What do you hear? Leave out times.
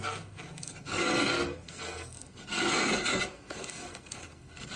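Hand router plane paring the bottom of a hinge mortise in a wooden chest: clusters of short scraping cuts as the blade is pushed back and forth across the wood, with brief pauses between runs. The work is cleaning the mortise flat to its final depth.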